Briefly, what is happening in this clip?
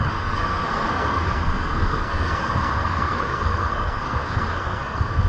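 Rushing whitewater of a creek rapid at high spring flow, heard from the kayak, with low rumbling of wind on the microphone.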